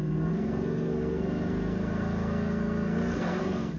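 Twin-turbocharged Coyote 5.0 V8 of a 2019 Mustang GT pulling in second gear, its revs rising steadily for about three seconds. Near the end the note breaks up and falls away as the rear tyres break loose at about 3,100–3,200 rpm.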